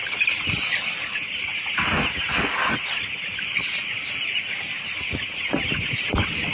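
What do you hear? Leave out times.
A brood of young chicks peeping continuously in a dense chorus, with a few louder single chirps standing out. Occasional knocks and rustles come through.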